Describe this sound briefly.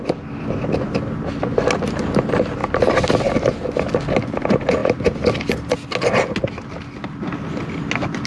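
Small plastic clicks and rustling from hands working the gear selector switches' electrical connectors loose, pressing the locking tangs and tugging at the plugs.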